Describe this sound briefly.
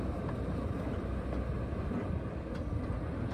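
Caterpillar 312D L excavator's diesel engine running steadily while the boom and bucket are worked on the hydraulics.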